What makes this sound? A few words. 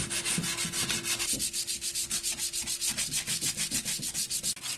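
sandpaper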